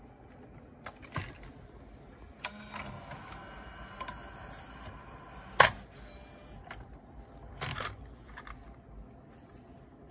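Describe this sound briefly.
Plastic clicks and clacks from a Sharp VL-E630 camcorder being handled: buttons pressed, the cassette door opened and the cassette compartment raised and shut.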